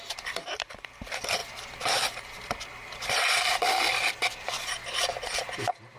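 Scraping and rubbing at the edge of a toilet's flush valve seat to take off a ridge that keeps the flapper from sealing: irregular scrapes and knocks, with longer rasping strokes about two seconds in and again around three and a half seconds in.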